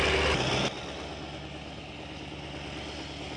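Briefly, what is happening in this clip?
Heavy military truck engine running steadily.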